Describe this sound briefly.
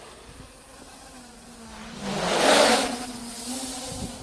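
Traxxas Aton quadcopter's motors and propellers buzzing in flight in sport mode. The pitch and loudness surge sharply several times as it is throttled through manoeuvres.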